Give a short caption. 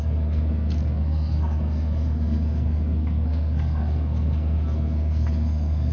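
Close-up eating sounds: soft chewing and small wet mouth clicks while eating soft cake. A steady low hum runs underneath all the way through and is the loudest thing heard.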